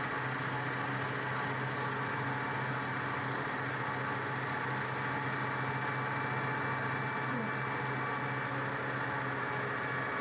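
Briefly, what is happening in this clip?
Tractor engines running steadily in a string of cut-together recordings. The longest stretch is a New Holland T7.250 driving on the road, with two short sharp clicks part-way through.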